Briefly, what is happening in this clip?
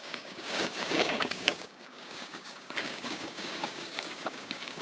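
Black nylon webbing strap being handled and pulled through a metal buckle on a waterproof dry bag, with coated fabric rustling and small sharp clicks.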